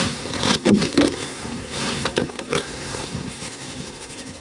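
Snap-lid plastic food container being pried open: a quick run of sharp plastic clicks and cracks in the first second and a half, a few more near the middle, then faint rustling.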